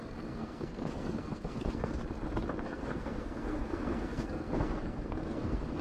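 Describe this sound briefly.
Wind rushing over the microphone and tyres running on a dirt trail as a mountain bike descends, with scattered knocks and rattles from the bike over the bumps.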